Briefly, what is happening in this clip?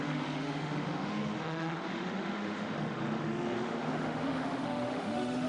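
A pack of speedway stock cars racing on a dirt oval, several engines running hard at once, their pitches overlapping and rising and falling as the cars power down the straights and lift off into the turns.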